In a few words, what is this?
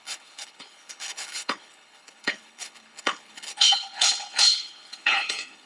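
knocking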